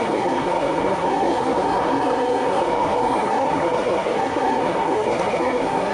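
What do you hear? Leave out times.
NS SLT electric multiple unit heard from the driver's cab while running along the track: a steady whine over an even rumble, with a couple of faint clicks.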